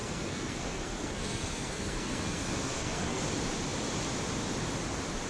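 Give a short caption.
Surf breaking and washing up the sand, a steady rush, with wind buffeting the microphone.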